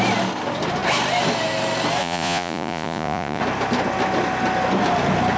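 Firewood processor running: engine and hydraulic saw drive make a steady drone with a high whine, which dips and wavers for about two seconds, starting about half a second in, as a log is sawn through. Scattered knocks from the machine throughout.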